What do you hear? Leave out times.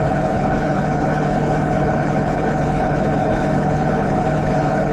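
Truck-mounted DTH cum rotary water well drilling rig running steadily with a constant mechanical drone.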